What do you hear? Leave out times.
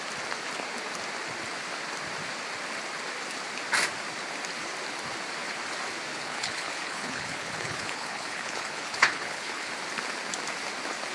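Steady, even hiss of rainforest ambience, like rushing water or rain on foliage.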